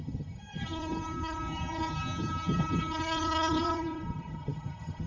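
Air horn of an approaching electric locomotive on an express train, sounding one long chord-like blast of about three and a half seconds that starts about half a second in. A low rumble runs underneath.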